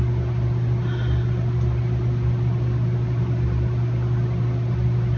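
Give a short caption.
Steady low mechanical hum, like an office air-conditioning or appliance hum.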